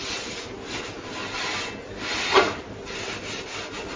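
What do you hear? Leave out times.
Rubbing and scraping as a hand works on the metal frame and parts around the fuser roller of a Xerox wide-format printer, in repeated strokes.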